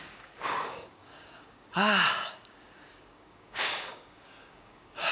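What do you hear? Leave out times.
A man breathing hard from exertion just after a final set of cable curls.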